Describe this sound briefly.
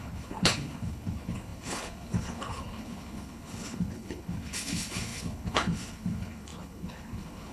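Hands slapping and brushing against each other and clothing as a person signs: scattered sharp slaps and clicks.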